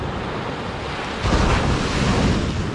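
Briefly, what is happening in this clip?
Ocean surf washing up a sandy beach, with wind buffeting the microphone.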